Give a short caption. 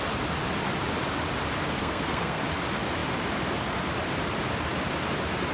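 Waterfall pouring steadily, heard up close from within its pool: a dense, even rush of falling water with no let-up.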